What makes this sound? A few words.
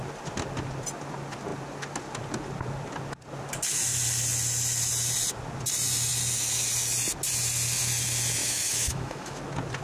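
TIG welder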